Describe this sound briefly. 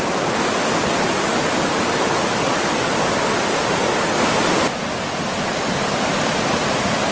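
Small waterfalls and cascades of a river gorge, white water rushing steadily over rock ledges.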